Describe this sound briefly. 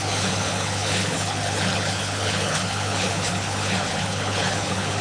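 Several Hotpoint front-loading washing machines running together on a spin-only cycle, their drums turning at low speed with a steady motor hum.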